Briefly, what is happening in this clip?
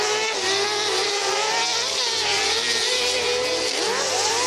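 Several supersprint race car engines running hard at once, their pitches rising and falling and overlapping as they rev.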